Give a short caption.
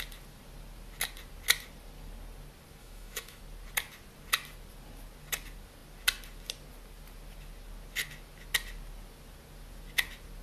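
Small titanium-coated Cuda Micro fishing-line scissors snipping green braided fishing line into short pieces.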